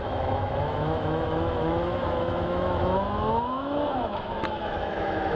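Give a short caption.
Snowmobile engine running under throttle.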